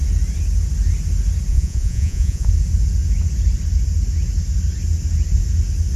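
Outdoor ambience: a steady low rumble with faint, short rising chirps from insects or birds repeating every second or so, and a thump at the very end.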